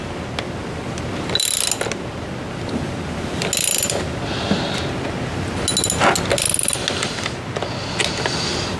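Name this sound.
ratchet wrench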